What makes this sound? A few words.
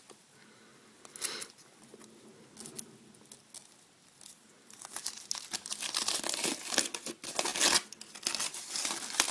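foil wrapper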